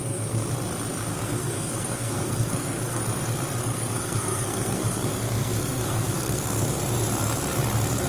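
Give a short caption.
MD 500 helicopter's turbine engine and main rotor running up on the pad: a thin high turbine whine holds steady.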